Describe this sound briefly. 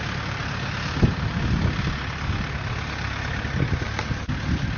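Wind buffeting the camera microphone: a steady low rumble that wavers in strength.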